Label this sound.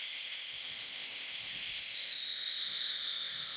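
compressed air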